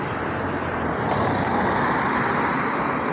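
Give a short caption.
Road traffic on a city street.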